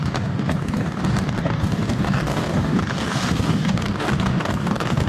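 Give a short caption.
Aerial fireworks display.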